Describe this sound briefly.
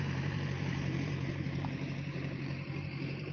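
Tractor engine running steadily as the tractor works the dirt field.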